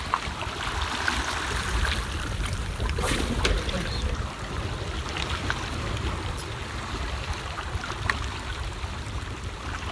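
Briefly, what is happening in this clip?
Water sloshing and lapping over a low rumble, with a few small knocks.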